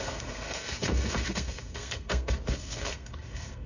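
Sheets of paper being handled and lifted from a stack: rustling with a few sharp knocks, the loudest about a second in and several more a little after two seconds.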